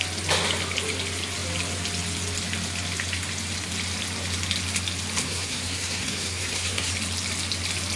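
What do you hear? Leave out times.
Masala-coated snakehead fish pieces sizzling in shallow oil in a nonstick pan, over a steady low hum.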